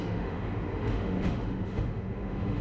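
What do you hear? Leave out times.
Okayama Electric Tramway streetcar running, heard from on board: a steady rumble of wheels on rail with a low hum, and several sharp clicks scattered through it.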